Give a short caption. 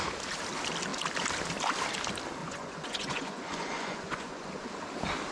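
Small mountain brook running over rocks: a steady rush of water, with scattered short ticks.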